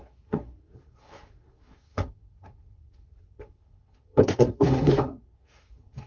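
Snow shovels knocking together as one is handled and leaned against the others: a few light knocks, then a louder clatter about halfway through.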